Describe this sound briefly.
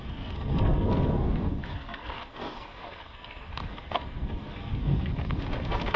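Wind buffeting the microphone as a mountain bike rides fast down dusty singletrack, with the tyres running over loose dirt and stones and the bike rattling in sharp clicks over the bumps.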